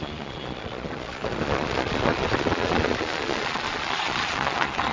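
Wind rushing over the microphone of a phone held up on a moving motorbike, with motorbike and road noise underneath.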